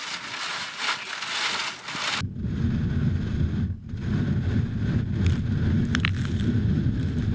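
Excavated soil being scraped and pushed across a wire-mesh sifting screen, a scratchy hiss. About two seconds in, this gives way to a steady low rumble with a few faint clicks.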